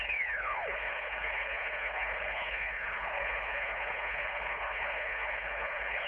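ICOM IC-718 HF transceiver's speaker hissing with dense band noise on 20 metres in USB with the preamp on, while the dial is turned up the band. Several whistling carrier tones glide down in pitch through the noise as they are tuned past. The owner calls the reception horrible.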